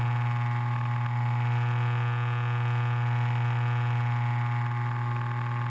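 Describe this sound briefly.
Twin piston engines and propellers of a Piper PA-31-350 Navajo Chieftain droning steadily in the cockpit during an instrument approach.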